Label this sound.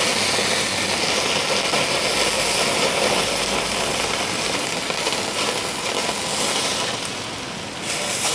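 sizzling meat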